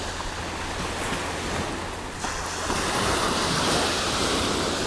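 Ocean surf washing onto the beach, with wind rumbling on the microphone. The rushing noise swells a little about halfway through.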